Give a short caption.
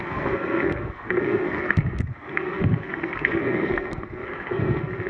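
Muffled, irregular water noise picked up by a submerged camera: sloshing and gurgling in uneven surges, with scattered short knocks.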